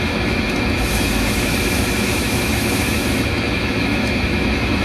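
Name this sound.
sprag clutch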